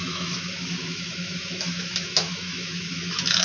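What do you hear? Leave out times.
Box fan running: a steady airy hiss with a constant low hum.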